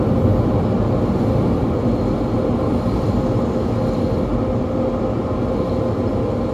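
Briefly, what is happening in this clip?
Automatic car wash machinery heard from inside the car.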